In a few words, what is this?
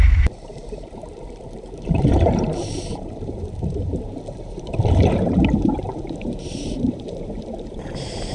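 scuba regulator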